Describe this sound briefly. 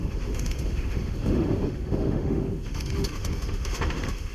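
Mountain bike riding fast down a dirt trail: tyres crunching over packed dirt and stones, with the bike rattling over bumps and wind rumbling on the microphone.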